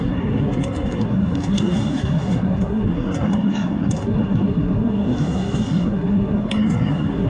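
Steady noise from an electric fan blowing across the workbench, with a few faint, short clicks scattered through it.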